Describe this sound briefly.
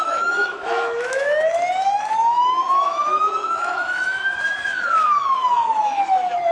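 Crowd of protesters shouting in a street clash.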